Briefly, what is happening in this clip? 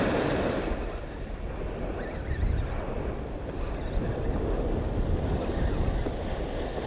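Small surf waves washing up a sandy beach, with wind buffeting the microphone.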